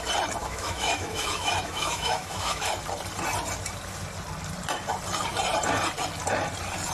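A perforated steel spoon stirring and scraping a thick masala frying in a steel kadhai, with the masala sizzling and spattering. A single sharp clink about four and a half seconds in, as the spoon strikes the pan.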